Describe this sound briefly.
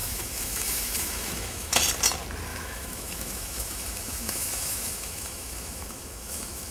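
Pork spare ribs sizzling and crackling on a charcoal grill as they are basted with barbecue sauce.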